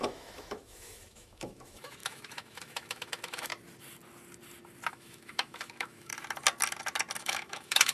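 Gloved hands loosening the wing nuts and metal hold-down on a car battery: a scattered run of small metal clicks and taps, coming quicker from about three seconds in and loudest near the end, over a faint steady hum.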